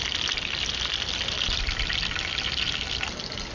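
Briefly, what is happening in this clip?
Beef cutlets sizzling and crackling in hot oil in a frying pan.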